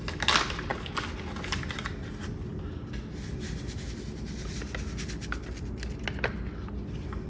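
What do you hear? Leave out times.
Dry salad-dressing mix packet crinkling and rustling as it is opened and emptied.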